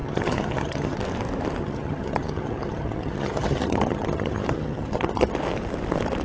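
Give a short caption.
Steady rumble of typhoon wind and heavy surf breaking against a harbour seawall, with scattered sharp knocks.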